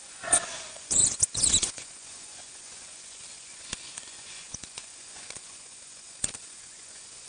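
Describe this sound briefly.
Felt-tip markers scratching across paper pinned to an easel in short strokes.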